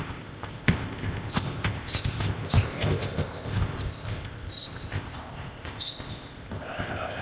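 A basketball bouncing on a hardwood gym floor as players run the court, with repeated thuds and several short, high sneaker squeaks.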